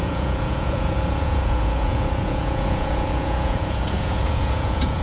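Steady drone of an engine running, with a low rumble and a constant hum. Two light clicks come about four and five seconds in.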